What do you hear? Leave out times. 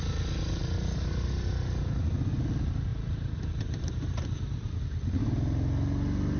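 Quad bike (ATV) engines running on a dirt track.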